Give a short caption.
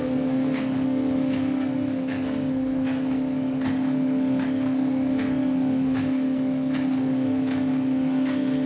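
Rotary single-knife sheet cutter and sheet stacker of a corrugated cardboard single facer line, running.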